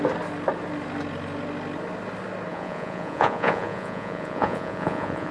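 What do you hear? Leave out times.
JCB backhoe loader's diesel engine running steadily while its bucket dumps soil and stones into a tractor trolley.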